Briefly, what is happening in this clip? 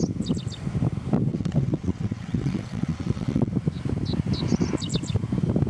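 Wind buffeting the microphone in a gusty low rumble.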